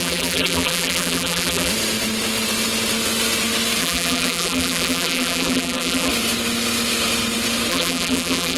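Tractor with a front mower and a pair of rear butterfly mowers running steadily while cutting standing triticale: an even machine drone with a hum that holds one pitch.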